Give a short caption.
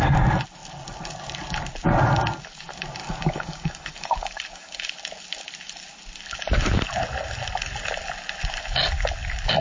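Muffled underwater noise picked up by a camera in its waterproof housing while swimming over a reef.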